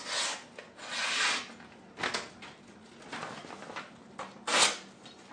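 Sheet of paper being sliced by a Condor barong machete's edge in push cuts, with the paper rustling: several short rasping hisses, the longest about a second in, another near the end. The clean cuts along the mid-blade show the edge is sharp from the factory.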